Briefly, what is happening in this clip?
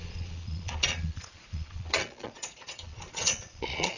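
Irregular metal clicks and scraping as a spring and nut are fitted by hand onto a bolt through a steel plate of a cement mixer.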